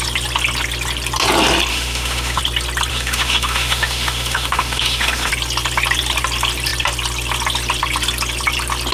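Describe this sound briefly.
Water sloshing and trickling as gold paydirt is panned.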